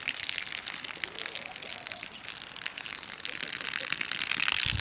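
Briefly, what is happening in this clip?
Garden hose spraying a thin jet of water in a steady hiss, with the spray crackling on the grass and leaves.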